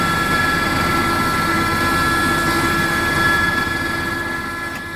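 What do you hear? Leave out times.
Steady machine hum with a constant high whine from sewer inspection equipment as a wheeled camera crawler is lowered into a manhole.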